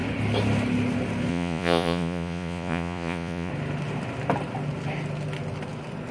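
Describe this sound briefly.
Stir-frying in a large steel wok: a metal ladle scrapes and clanks against the pan every so often, with a few louder knocks, over a steady low hum underneath.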